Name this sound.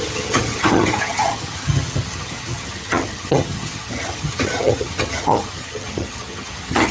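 frying pan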